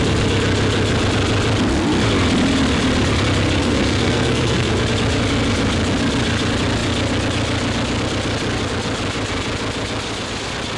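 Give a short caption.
A vehicle engine running steadily.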